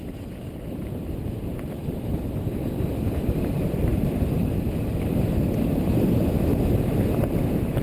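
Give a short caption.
Mountain bike rolling fast over a gravel trail, heard through a helmet-mounted camera.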